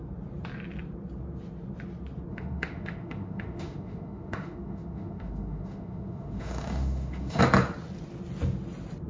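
Kitchen work sounds: scattered light clicks and taps of utensils and dishes, then a louder clatter about seven and a half seconds in and a single knock after it, over a steady low hum.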